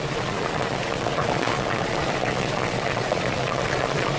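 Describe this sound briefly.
Pumpkin slices boiling in sugar syrup in an open metal pot.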